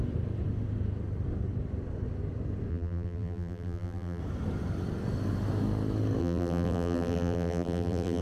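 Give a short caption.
Steady low rumble of vehicle and road noise while riding through city traffic.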